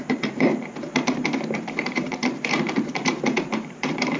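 Hand screwdriver driving a 6 mm screw through the metal edge guide into a 5.5 mm hole in a trim router's base plate: a steady run of small, irregular clicks and ticks.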